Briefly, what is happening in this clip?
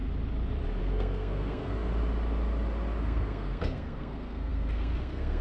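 A car driving, with a steady low rumble of road and engine noise that swells and eases a little and a few faint knocks.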